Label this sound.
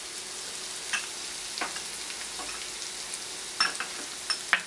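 frying pan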